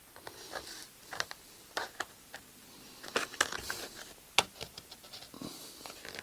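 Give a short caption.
Blade cutting along the stitch line of a car door armrest cover, with the cover pulled apart at the seam: irregular scratching, sharp clicks and tearing.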